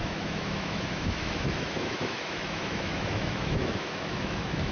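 Steady rush of thunderstorm rain and wind, with gusts buffeting the microphone as a low, uneven rumble.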